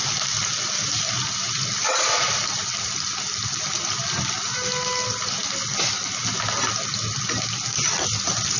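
Chopped onion and green chillies sizzling steadily in hot mustard oil in a frying pan, with one brief loud burst of noise about one and a half seconds in. A few spatula clicks near the end as the pan is stirred.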